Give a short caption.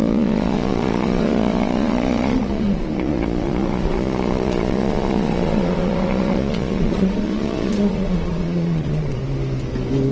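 Peugeot 106 Rallye S1's 1.3-litre eight-valve four-cylinder engine, with a 4-2-1 manifold and Pugsport exhaust, heard from inside the cabin.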